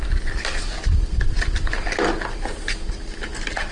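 Handling noise: a few light clicks and taps from small accessory packaging, a small cardboard box and a plastic-wrapped tube of silicone, being handled on a table, with some low thumps about a second in.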